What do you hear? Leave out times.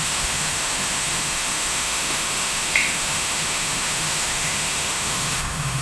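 Raw potato slices deep-frying in hot oil in a metal kadai: a steady, even sizzle as the moisture boils out of the fresh slices and the oil bubbles hard.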